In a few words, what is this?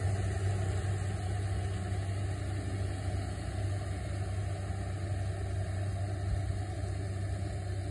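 tractor engine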